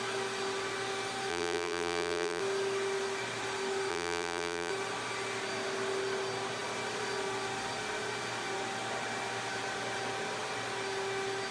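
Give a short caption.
Steady drone of a running machine motor, vacuum-like, with a constant hum that wavers a little in level but does not stop.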